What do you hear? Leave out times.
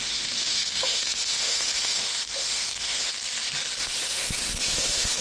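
Chopped Scotch bonnet pepper, garlic and thyme sizzling in hot oil in a pot, with a steady frying hiss. A spatula stirs them around the pot, giving small scrapes and knocks.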